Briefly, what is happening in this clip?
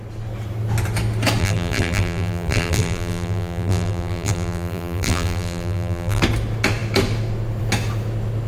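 Scattered clicks and light metal knocks of a portafilter and coffee tools being handled at an espresso grinder, over a steady low hum.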